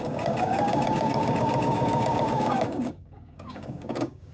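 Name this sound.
sewing machine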